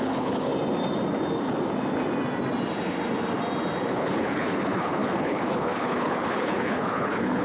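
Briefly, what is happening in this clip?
Tram running on street track: steady rolling noise of wheels on the rails, with a high electric whine from the traction equipment that glides in pitch as the tram pulls away and changes speed.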